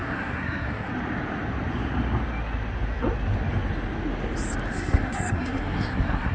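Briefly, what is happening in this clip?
Wind buffeting the microphone in uneven gusts over the steady rush of a fast, swollen, choppy river.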